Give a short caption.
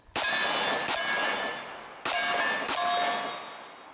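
.45 ACP Commander 1911 pistol firing at steel targets. A quick run of sharp, quieter cracks comes first.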